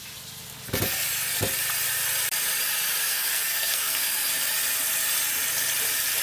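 Flour-dredged snapping turtle pieces frying in hot oil in an enamel roaster, a loud steady sizzle that comes up about half a second in and falls away near the end. Two thumps come just as the sizzle rises.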